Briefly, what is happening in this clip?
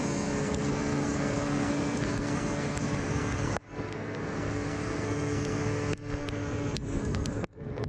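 Shantui SD32 crawler bulldozer's diesel engine running steadily at working revs as it pushes rock and soil, broken by a few sudden brief dropouts.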